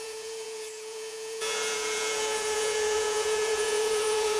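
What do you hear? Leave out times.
CNC router spindle running with a 1/8-inch bit cutting mounting holes in acrylic sheet: a steady high whine.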